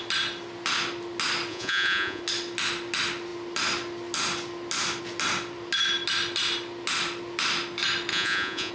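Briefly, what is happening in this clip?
Farrier's hand hammer and a striker's sledge beating red-hot steel on an anvil while forging a draft horseshoe with caulks.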